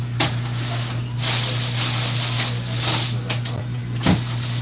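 Groceries being handled and put into an open refrigerator: a click, a hissing rustle lasting about two seconds, and a knock about four seconds in, over a steady low hum.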